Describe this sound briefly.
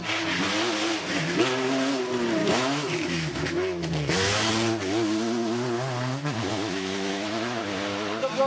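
Rally cars on a dirt special stage, engines revving hard with the pitch dropping and climbing again at each gear change.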